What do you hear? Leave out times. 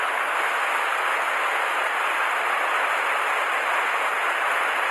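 Shallow mountain headwater stream running fast over rocks and through a riffle: a steady, even rush of water.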